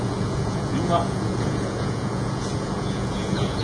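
A steady low mechanical hum, with faint voices of people in the background.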